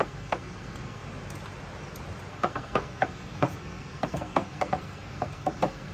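Irregular light clicks and taps of hand tools and small metal parts being handled while fitting a small quad's carburetor. They come sparsely at first and grow quicker and more frequent from about halfway through, over a steady low hum.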